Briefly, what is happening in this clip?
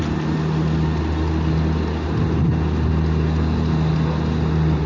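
The small engine of a ride-on rice transplanter running steadily as it plants seedlings in a flooded paddy.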